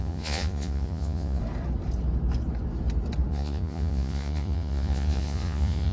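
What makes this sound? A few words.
car interior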